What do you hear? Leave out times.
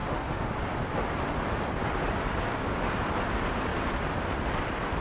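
Wind noise on the microphone of a moving motorcycle, a steady rush, with the bike's engine and road noise underneath.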